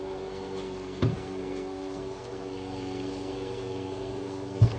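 A steady low machine hum made of a few even tones, with two short knocks, about half a second in and near the end, as the outlet unit is handled against the plywood cabinet top.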